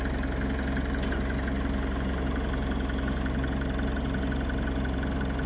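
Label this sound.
excavator engine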